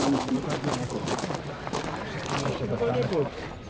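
Indistinct chatter of several voices, with scattered sharp clicks and knocks.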